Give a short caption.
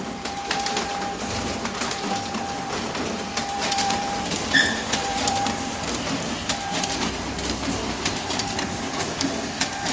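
Xerox WorkCentre 232 copier running with its front door open: a continuous mechanical whir dense with quick clicks and rattles.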